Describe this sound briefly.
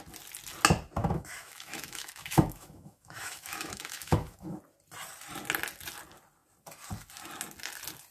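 Wire potato masher working a soft cheese mixture in a stainless steel bowl, mashing and scraping.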